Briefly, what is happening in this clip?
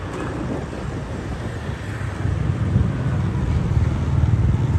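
Wind rush on the microphone and road noise of a motorbike riding through slow city traffic.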